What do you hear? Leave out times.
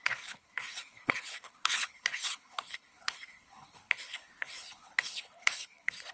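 White chalk scratching across a small chalkboard in quick, repeated strokes as long lines of hair are drawn.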